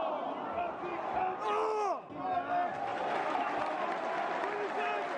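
Stadium football crowd shouting and yelling together, with a loud swell of shouts about one and a half seconds in that breaks off suddenly. Hand clapping near the end.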